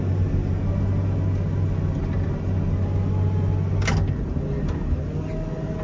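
Komatsu wheel loader's diesel engine running steadily under load, a low rumble with a steady hum. A single sharp knock a bit over halfway through.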